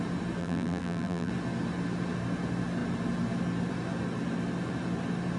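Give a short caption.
Steady low hum with an even hiss, unchanging throughout: room background noise with no distinct event.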